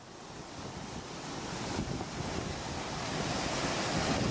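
Flash-flood water rushing and churning over sandstone rocks and ledges, a dense, steady roar that grows steadily louder over the first few seconds.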